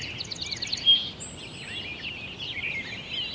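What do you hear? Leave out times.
Outdoor birdsong ambience: many small birds chirping continuously.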